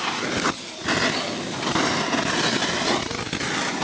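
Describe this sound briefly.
Busy outdoor market background: a steady hubbub of distant voices and bustle, with a few light clicks.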